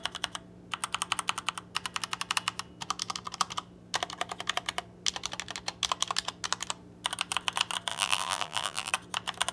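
Pulsar Lunar Alloy PK001 mechanical keyboard, with a metal top plate and Outemu red linear switches, being typed on: quick runs of keystrokes broken by short pauses. Its stabilizers are factory pre-lubed and give little rattle.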